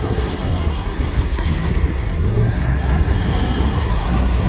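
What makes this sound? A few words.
traffic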